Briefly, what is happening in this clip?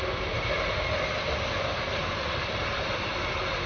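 Trains running past on the line.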